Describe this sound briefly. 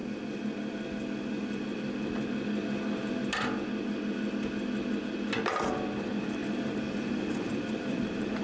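Aicoh chemical mixer running empty, its two hook beaters turning: a steady mechanical drive hum. Three sharp knocks come through it, two close together early on and one later.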